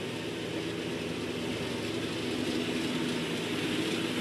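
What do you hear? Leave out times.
Scag Cheetah zero-turn riding mower running steadily at mowing speed, its blades cutting thick grass.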